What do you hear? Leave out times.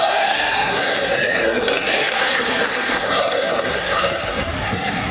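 Basketball dribbled on a hardwood gym floor, with many short high squeaks of sneakers on the court and spectators and players calling out.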